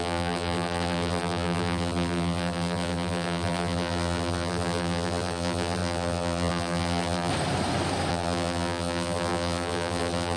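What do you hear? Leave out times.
Kubota DC70 rice combine harvester running steadily while it cuts rice: its diesel engine and its turning reel and threshing machinery make an even, unbroken machine noise with a strong low hum.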